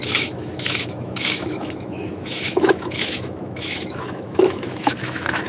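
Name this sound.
footsteps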